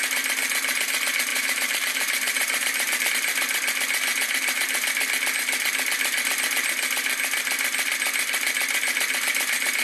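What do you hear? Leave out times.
Retrol VE-01 crossbeam vacuum engine (a flame licker, burning methylated spirits) running at speed: a fast, even mechanical clatter from its piston, flame valve and beam linkage, holding steady throughout.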